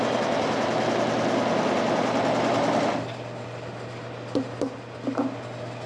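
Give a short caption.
Kearney & Trecker horizontal milling machine running with a steady hum while a toothed slitting saw cuts into a CPVC plate, the cutting noise swelling loud in long stretches as the plate feeds through. A few sharp clicks sound in the quieter gaps between.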